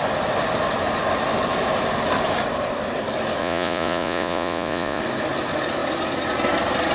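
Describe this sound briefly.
British Rail Class 09 diesel shunter's engine running as it hauls a rake of coaches slowly past, growing steadily louder as it approaches.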